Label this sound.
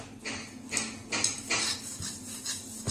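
rolling pin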